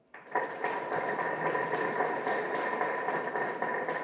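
Steady room noise of a hall with a faint high hum running through it. It cuts in suddenly just after the start.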